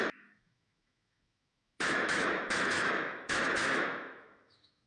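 Gunshots from a 9mm Glock 34 Gen 4 pistol fitted in a KPOS G2 pistol-to-carbine conversion: one shot, then after a short pause a quick string of about six shots. Each shot rings out in the reverberant concrete indoor range.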